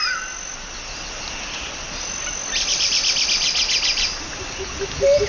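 Rainforest ambience fading in: birds calling in quick sweeping notes, a steady high insect buzz, a fast trill for about a second and a half around the middle, and low pulsing calls at about five a second starting near the end.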